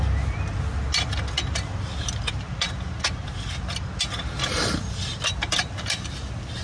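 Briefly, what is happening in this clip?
Small metal scrap parts (brass connectors and aluminum pieces) clinking and knocking as they are handled, with sharp clicks scattered throughout.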